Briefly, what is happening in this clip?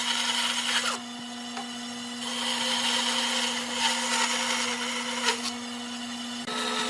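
Band saw running with a steady motor hum while its blade cuts through wooden boards, the cutting noise swelling and dropping away several times as each cut starts and finishes.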